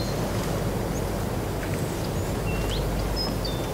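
Outdoor lakeside ambience: a steady low rush with a small bird's short, high calls a few times, mostly in the second half.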